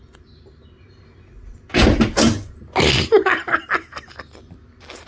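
Sudden loud, harsh noise about one and a half seconds in, two blasts close together, followed by a quick run of shorter loud bursts for about a second.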